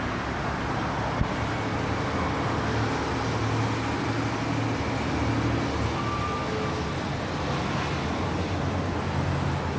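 Steady roar of distant motor vehicles: a low engine hum under a broad rushing noise, with one sharp click about one and a half seconds in.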